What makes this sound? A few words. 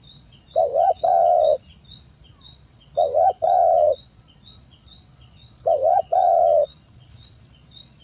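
dove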